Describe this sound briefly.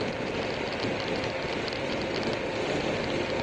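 Steady wind rush on a motorcycle-mounted camera at riding speed, with the motorcycle's engine and tyre noise running underneath.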